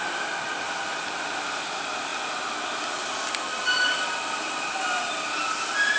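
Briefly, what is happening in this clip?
JR West 223 series electric train pulling into the station and slowing, its motor whine gliding down in pitch as it brakes.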